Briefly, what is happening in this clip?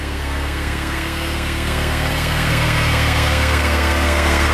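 CFMoto CForce 520 ATV's single-cylinder engine running.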